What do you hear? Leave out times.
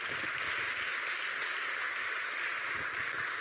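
Audience applauding.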